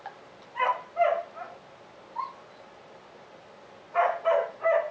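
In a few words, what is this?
dog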